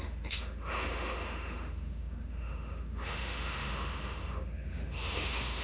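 A person blowing breathily on a forkful of hot spaghetti and slurping it in, with a sharp click about half a second in.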